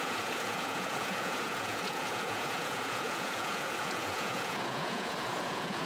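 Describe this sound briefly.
Shallow river rushing steadily over rocks.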